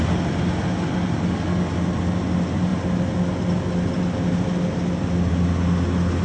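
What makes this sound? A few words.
combine harvester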